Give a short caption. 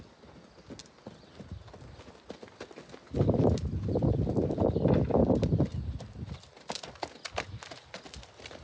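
Hooves of a mare and foal trotting on loose dirt, with scattered sharp hoof clicks.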